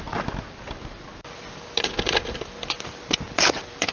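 Sharp clicks and light knocks of a screwdriver and metal bracket against the plastic back of a TV as the bracket is screwed on: a cluster about halfway through, then a few more near the end, with quiet handling between.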